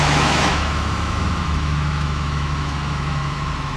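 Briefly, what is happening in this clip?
Supercharged Chevy 4.3 V6 pickup running at full throttle on a chassis dynamometer.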